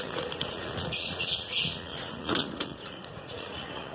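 A diamond dove flapping its wings against the mesh of a net bag, in a few short bursts, the longest about a second in.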